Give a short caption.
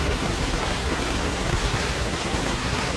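Steady, even hiss of an old film soundtrack, with no distinct sounds in it.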